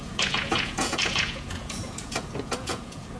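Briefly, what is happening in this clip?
Chalk writing on a blackboard.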